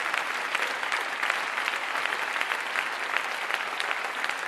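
Crowd applauding: many hands clapping in a dense, steady clatter.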